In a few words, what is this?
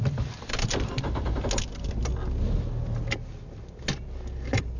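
car engine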